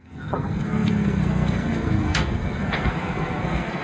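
Low steady rumble of a distant approaching JR Kyushu KiHa 183 series diesel railcar, fading in at the start, with two sharp clicks around the middle.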